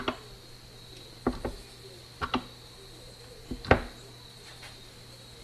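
A steel bracket strip clamped in a bench vise being bent over by hand to form a lip, giving a handful of sharp metal clanks about a second apart, the loudest about three and a half seconds in.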